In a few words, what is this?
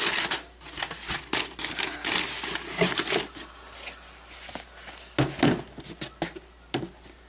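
handling noise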